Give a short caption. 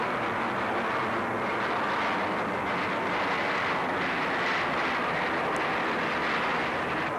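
Jet airliner engines running with a steady rushing noise and a faint high whine.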